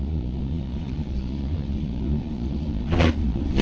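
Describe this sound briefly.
A car running on the road.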